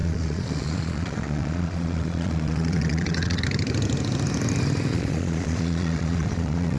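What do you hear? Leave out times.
Many motorcycle engines running at once as bikes ride slowly past one after another, their engine notes overlapping and rising and falling with the throttle.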